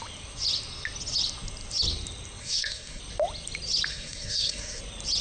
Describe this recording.
water drops coming from a public tap, birds, ambience of the small street. (Binaural: Dpa4060 into Shure FP24 into Sony PCM-D100)